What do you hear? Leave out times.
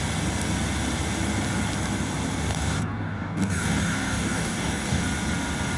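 Small hand drill with a fine bit running steadily as it bores into the windshield glass at the tip of a crack under light pressure, the first stop-drill hole in a crack repair.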